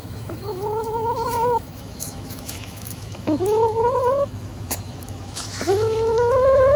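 Domestic hen giving three drawn-out, whining calls, each rising at the start and then held for about a second, the last and loudest near the end.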